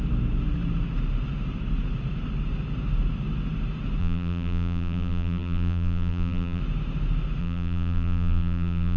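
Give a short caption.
Light aircraft's piston engine and propeller droning steadily, heard inside the cockpit.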